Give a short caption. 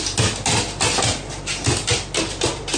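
A pet crow's claws tapping and skittering rapidly on a wooden floor, mixed with its soft, short whining calls, the little voice it makes when handing an object back.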